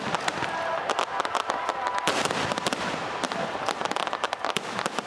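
Aerial fireworks barrage: many shells bursting and crackling in rapid, irregular succession, one bang overlapping the next with no pause.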